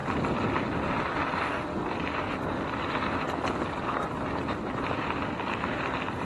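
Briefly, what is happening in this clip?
Mountain bike rolling fast down a dirt and gravel trail.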